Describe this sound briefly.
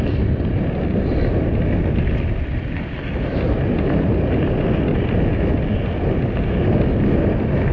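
Wind buffeting the microphone of a mountain bike descending a gravel fire road at over 20 mph, a loud steady low rumble, with the tyres rolling and crunching over the gravel.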